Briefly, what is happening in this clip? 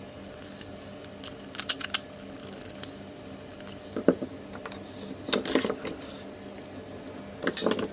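Small metal hardware and tools clinking and clicking in hand as a scooter mudguard is fitted on a long bolt: scattered light clinks.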